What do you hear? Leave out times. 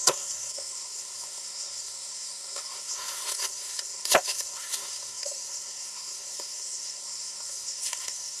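Large knife slicing lemongrass stalks on a wooden board.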